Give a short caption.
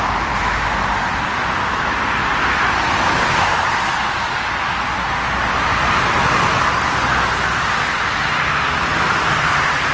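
Aircraft landing on a wet runway.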